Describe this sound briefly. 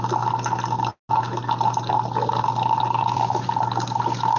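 Keurig K-Supreme Plus SMART single-serve coffee maker brewing.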